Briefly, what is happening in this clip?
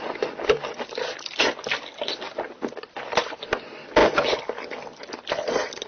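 Close-miked eating sounds: wet chewing and lip smacking as rice and chicken curry are eaten by hand, a dense, irregular run of small smacks and clicks.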